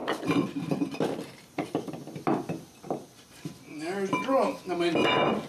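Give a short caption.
Hammer blows on a steel socket used as a drift against a 1985 Chevy K10 front brake rotor, driving the hub out of the rotor.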